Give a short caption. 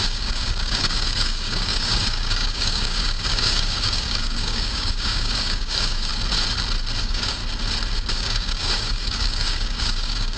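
A 2008 Hyundai Sonata driving on wet roads, heard from a camera on its trunk: a steady rush of wind and tyre noise with the hiss of rain.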